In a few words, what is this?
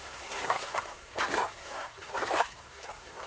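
water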